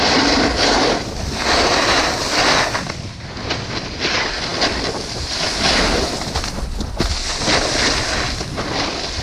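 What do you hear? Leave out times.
Wind rushing over the microphone of a snowboarder's body-worn camera during a descent.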